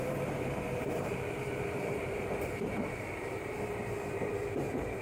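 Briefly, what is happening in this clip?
Meitetsu 6500 series electric train's traction motors whining as the train slows. The whine falls steadily in pitch and fades, while the wheels click over rail joints, as the train brakes toward a stop.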